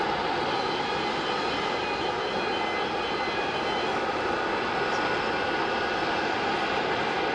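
Jet engines of taxiing airliners, the Airbus A380 nearest, running steadily at low taxi power. The sound is an even rush with faint thin high whines above it.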